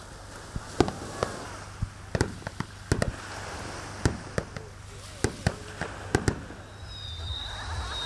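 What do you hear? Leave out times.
Fireworks display.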